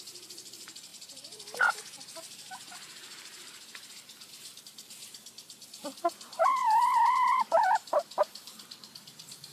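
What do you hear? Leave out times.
Hens clucking while foraging. A single short squawk comes early on.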